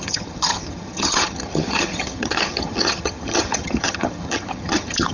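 Close-miked biting and chewing of crisp fresh green onion: a quick run of crunches and wet mouth clicks, about two or three a second.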